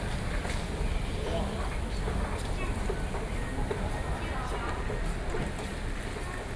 Taipei, Taiwan - Walking in the MRT stations
Songshan District, MRT Songshan Airport Station, 松山機場